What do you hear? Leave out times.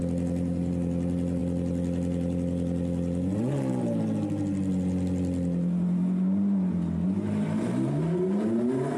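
Car engine running steadily at constant revs.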